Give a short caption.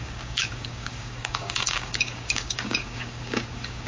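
Close-miked chewing of a doughnut topped with dark cookie crumbs: many small wet clicks and light crunches.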